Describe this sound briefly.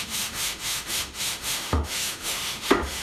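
100-grit sandpaper on a hand sanding block scratching over dried 20-minute setting-type joint compound to knock down the ridges on a drywall patch; this dense quick-set mud sands harder than lightweight compound.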